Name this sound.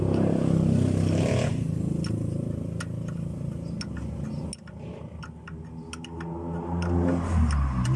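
car engine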